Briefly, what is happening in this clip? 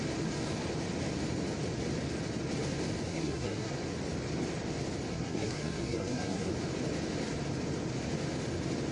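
Steady engine drone and tyre rumble of a vehicle driving on a highway, heard from inside the cab.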